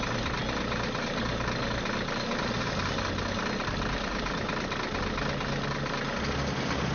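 Heavy machine engine running steadily under a dense grinding noise as a drilling head bores into rock. The sound breaks off for a moment near the end.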